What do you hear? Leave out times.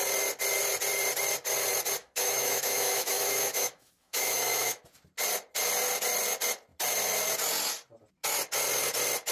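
Graco Ultra QuickShot airless paint sprayer running: its pump buzzes loudly while the trigger is held, in long stretches broken by short pauses as the gun is released, spraying paint.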